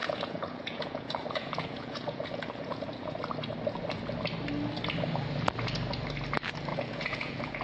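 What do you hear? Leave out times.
A pot of sour soup boiling hard, with a dense, steady bubbling and popping and a few sharper clicks as chunks of coconut palm heart are dropped in.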